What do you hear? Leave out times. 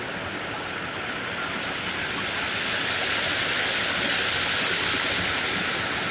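Small forest waterfall and stream rushing steadily over rocks.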